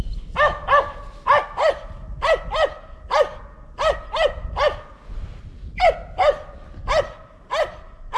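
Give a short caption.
Squirrel-hunting dog barking treed at a squirrel up a tree.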